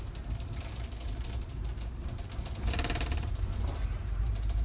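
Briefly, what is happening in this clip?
A double-decker bus's engine running, heard from inside on the upper deck: a steady low rumble with light rattling.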